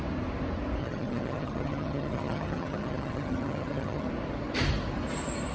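Subway car rolling along a station platform and braking to a stop, a steady rumble, with a short sharp burst of air hiss about five seconds in as it halts.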